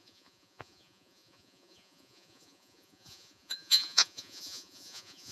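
A steel spoon clinking against a glass bowl a few times about four seconds in, the clinks ringing briefly. Around them is a soft rustle of hands rubbing flour in a bowl.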